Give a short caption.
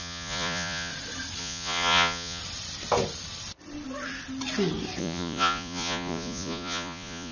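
Battered shrimp deep-frying in a wok of hot oil, sizzling steadily, while a metal spatula scrapes and knocks against the wok as the pieces are stirred.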